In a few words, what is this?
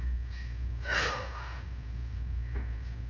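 breathing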